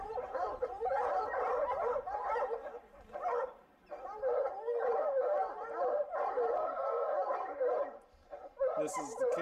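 A pack of hounds baying continuously at a mountain lion treed above them, with long overlapping bawls and brief lulls; this is the sound of hounds barking treed.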